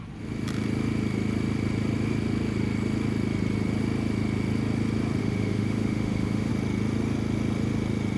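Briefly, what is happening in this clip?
A steady engine hum at constant speed.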